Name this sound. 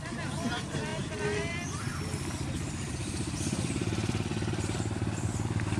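vehicle engine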